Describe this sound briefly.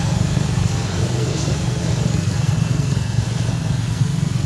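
Steady low engine hum that slowly fades.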